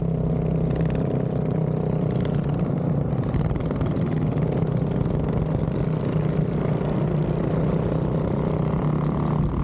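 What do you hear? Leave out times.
Mini bike engines running steadily under way, a continuous engine drone whose note shifts a few times.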